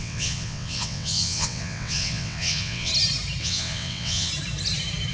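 Short, high-pitched chirping calls repeating about twice a second over a steady low hum.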